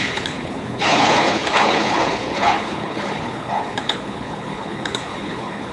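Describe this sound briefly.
Computer mouse clicking, sharp single clicks and quick pairs scattered through, as pages are selected and submitted.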